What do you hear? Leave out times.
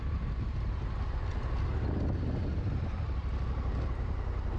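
Honda Africa Twin 1100's parallel-twin engine running steadily as the motorcycle rides over a rough dirt track, with wind noise on the microphone.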